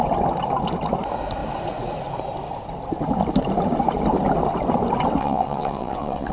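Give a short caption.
A scuba diver breathing through a regulator, heard underwater.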